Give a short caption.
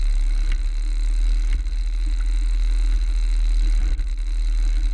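A 35 hp Evinrude outboard motor driving a small dory at speed, with heavy wind rumble on the microphone and water rushing past the hull.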